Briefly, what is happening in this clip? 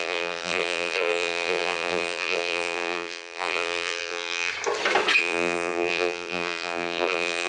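Sheep eating from a black rubber feed tub: irregular crunching and rustling of feed, with scattered knocks and scrapes against the tub.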